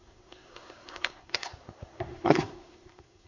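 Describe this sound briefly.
Hands-on work on a Stihl MS391 chainsaw: a run of clicks and knocks from a hand tool and the saw's plastic parts, with light scraping between them.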